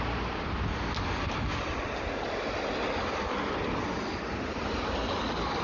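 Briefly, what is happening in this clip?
Small single-cylinder motorcycle engine idling steadily, with street noise and hiss around it.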